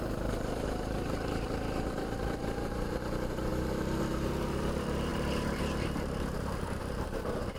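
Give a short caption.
Kart engine heard onboard at racing speed.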